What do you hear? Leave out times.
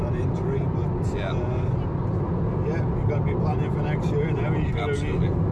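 Steady road and engine noise of a car driving at motorway speed, heard from inside the cabin, with conversation going on over it.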